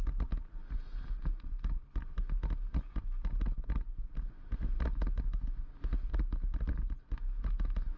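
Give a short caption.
Downhill mountain bike descending a rough trail over roots, rocks and dirt: a constant rapid clatter and rattling of the bike and tyres over the bumps, over a steady deep rumble of wind buffeting the helmet-mounted microphone.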